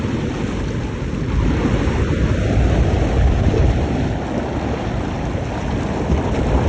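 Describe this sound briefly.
Wind buffeting the microphone over the steady wash of sea surf, rising and falling in gusts.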